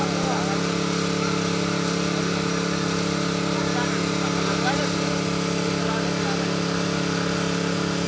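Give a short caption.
A steady mechanical drone, like an engine running at constant speed, with workers' voices calling faintly over it.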